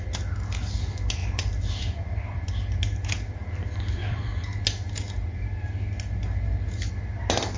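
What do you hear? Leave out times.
Scattered light metallic clicks and scrapes of pliers tips working the brass retainer nut of a stainless-steel valve, over a steady low hum.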